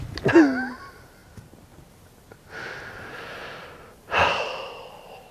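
A four-wood strikes a golf ball with one sharp click at the very start; the shot is struck heavy, catching the ground first. About a second later comes a short groan falling in pitch, then breathy sighs.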